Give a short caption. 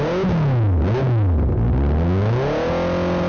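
Honda CB650's inline-four engine revved through an aftermarket Villain R11 exhaust. It makes quick blips and three longer holds at high revs, dropping back between them.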